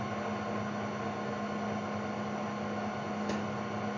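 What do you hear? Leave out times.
Steady hum of shop machinery.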